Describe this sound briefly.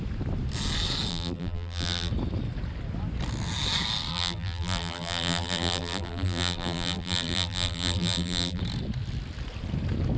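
Strong wind buffeting the microphone on a small boat on choppy sea, a loud steady rumble.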